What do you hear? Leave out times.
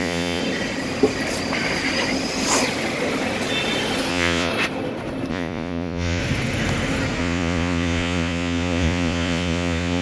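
Steady street traffic noise with engines running.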